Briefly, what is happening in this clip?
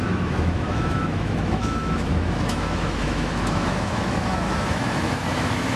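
Diesel engines of a heavily loaded truck and a wheel loader working it through deep mud, a steady low rumble.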